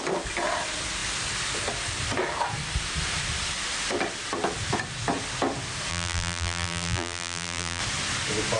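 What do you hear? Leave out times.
Boneless chicken strips frying in hot oil in a metal pan with a steady sizzle, stirred with a flat metal spatula that scrapes and knocks against the pan now and then. The chicken is being fried until its colour changes.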